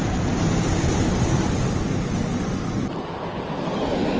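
Wind buffeting the microphone over the wash of surf breaking on rocks. About three seconds in, the wind rumble drops away and the hiss of the surf is left.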